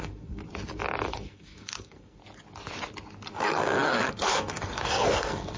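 The zipper of a small glittery pouch being pulled open in one long run a little past halfway through, with handling rustles and light taps before and after.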